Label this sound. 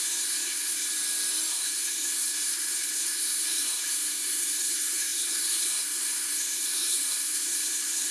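table saw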